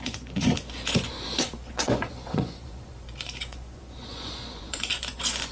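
Irregular metal clicks and taps of needle-nose pliers and small metal parts being handled at an e-rig's atomizer as the titanium bucket is worked out. There are several in the first three seconds and a cluster near the end.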